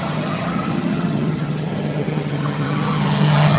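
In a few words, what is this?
car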